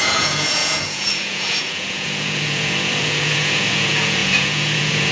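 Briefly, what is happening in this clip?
An electric circular saw runs with a steady hum.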